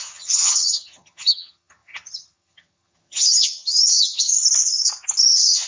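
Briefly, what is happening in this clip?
A baby macaque gives shrill, high-pitched distress screams while an older monkey drags and handles it roughly.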